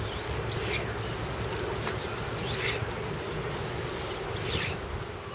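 Fly line swishing through the air as a fly rod is false-cast, three rising-and-falling whooshes about two seconds apart over a steady background hiss. The sound fades out near the end.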